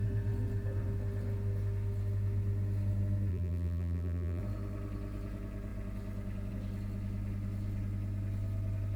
Lörick, Düsseldorf, Deutschland - Düsseldorf, Wevelinghoferstr, kybernetic op art objects
The sound of kybernetic op art objects of the private collection of Lutz Dresen. Here no.03 a small box with a moving metal form - here with voices in the background
soundmap nrw - topographic field recordings, social ambiences and art places
Düsseldorf, Germany, April 2015